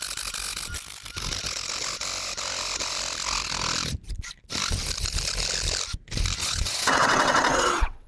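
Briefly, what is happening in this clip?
Cordless drill driving a step drill bit through 16-gauge square steel tubing, cutting in several runs with short pauses as the hole is stepped up to about 1¼ inches.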